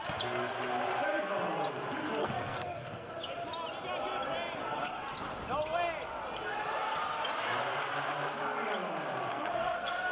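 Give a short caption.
Sound of a basketball game in a gymnasium: continuous crowd voices and chatter, with a basketball bouncing on the court.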